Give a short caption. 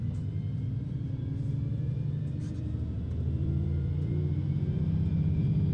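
VDL Citea LLE 120 city bus diesel engine with its Voith automatic gearbox pulling away: engine pitch and a high whine rise together.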